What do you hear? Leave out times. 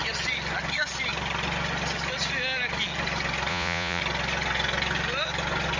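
Yanmar 1145 tractor's diesel engine running steadily under load in a low gear, pulling a five-shank subsoiler through the soil, heard from the driver's seat.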